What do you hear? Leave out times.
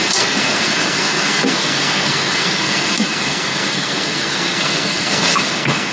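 Automatic L-type sealing and heat-shrink packaging line running: a steady rushing noise with about five sharp clicks and knocks spread through it.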